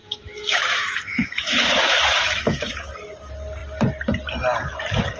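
Kayak paddle blades dipping and splashing in calm water, two strokes in the first half, with a single sharp knock about four seconds in.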